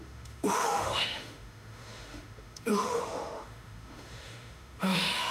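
A man breathing out forcefully with each push-up rep: three sharp, noisy breaths about two seconds apart, the strain of a hard last set.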